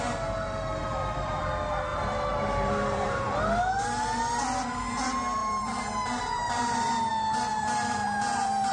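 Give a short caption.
Fire engine sirens.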